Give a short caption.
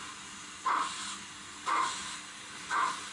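Steam-exhaust chuffs from an H0-scale model of a Prussian G 8.2 steam locomotive, played through its sound decoder.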